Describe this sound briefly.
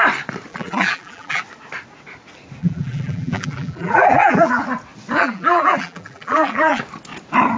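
Small dog barking in short, uneven bursts as it goes after a basketball, about eight barks with pauses between them.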